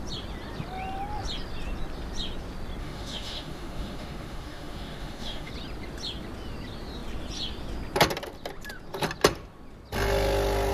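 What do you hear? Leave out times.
Birds chirping again and again over an outdoor hiss.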